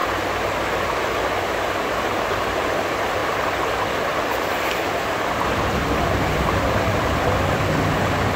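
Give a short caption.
Steady rush of a fast-flowing river running over broken, shallow water.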